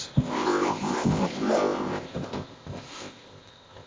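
Zipper of a hard-shell headphone carrying case being pulled open around the case for about two seconds, followed by a few light handling clicks.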